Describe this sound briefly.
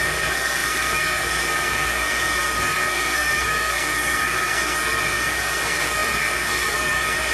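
CNC router running: a steady high spindle whine over an even machine hum, with no break or change.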